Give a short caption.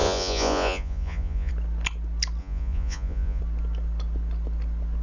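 Close-miked mouth sounds of eating soft braised pork belly.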